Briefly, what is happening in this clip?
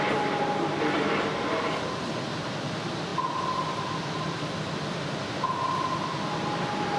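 Steady rumbling ambience of a large underground hall, with faint voices early on and a few long held tones that come and go.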